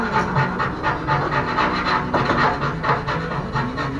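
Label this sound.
scrubbing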